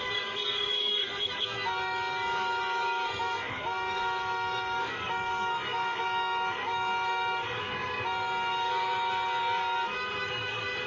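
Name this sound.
car horn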